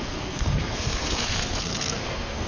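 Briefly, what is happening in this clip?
Lake water sloshing and trickling against the rocks at the water's edge, over a low rumble.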